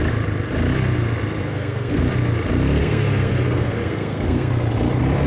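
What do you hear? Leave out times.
400 ATV engine running while being ridden, its pitch rising and falling with the throttle.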